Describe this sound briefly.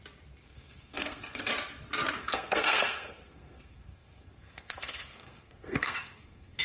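Handling of a plastic pencil case and a metal tin: irregular sharp clicks, knocks and taps, with short rattles of small beads and sprinkles being shaken out into glass dishes of glue, separated by quiet gaps.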